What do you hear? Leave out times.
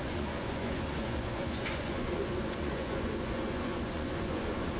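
Restaurant kitchen ambience: a loud, steady rumble and hum of kitchen machinery, with a few short clinks of metal tongs and earthenware bowls scattered through it.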